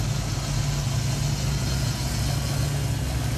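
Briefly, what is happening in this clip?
Classic cars and a pickup truck driving past one after another at low speed, their engines running with a steady low note.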